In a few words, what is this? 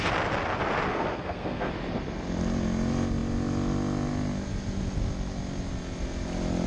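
motorcycle engine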